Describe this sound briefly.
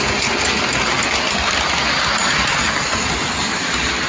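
HO-scale model trains running on the layout track: small electric motors whirring and metal wheels clicking over rail joints.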